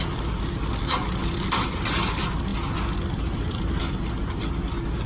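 Steady low engine rumble heard from inside a vehicle cab, with two sharp bangs a little over a second in and just under two seconds in, the second the louder, followed by a short rattle.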